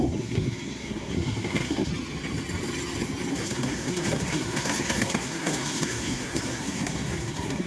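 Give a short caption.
Tracked rice combine harvester driving past close by: its diesel engine runs steadily under the rattle of its crawler tracks and threshing machinery.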